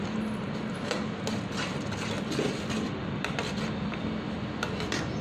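Cream-and-curd gravy cooking in a pan while it is stirred, the spoon and spatula scraping and clicking against the pan every second or so over a steady hiss and low hum.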